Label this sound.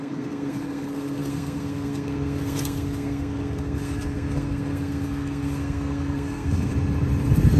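garbage truck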